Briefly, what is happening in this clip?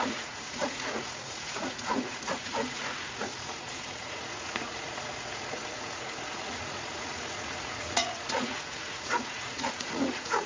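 Chicken pieces cooking in their sauce in a wok, a steady sizzling bubble.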